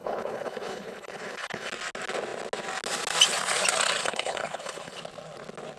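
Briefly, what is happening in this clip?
Toyota Corolla rally car approaching and passing close at speed on a stage road.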